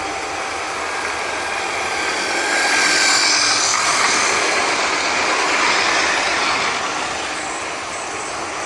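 Battery of 00 gauge model trains running: small electric motors whirring and wheels running on the rails as a steady noise, loudest from about two and a half to six and a half seconds in as a train passes close by.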